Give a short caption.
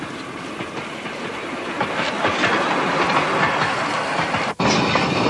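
A replica early steam locomotive of the Rainhill-trials type running on the track, with a continuous rail clatter and steam noise.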